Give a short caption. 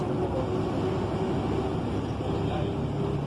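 Interior of a moving city bus: steady engine and road rumble, with a whine that slowly rises in pitch as the bus gathers speed.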